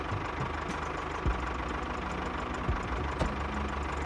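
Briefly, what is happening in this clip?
Tractor engine idling steadily with a knocking chug.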